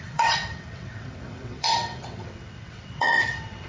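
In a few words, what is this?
cooking utensils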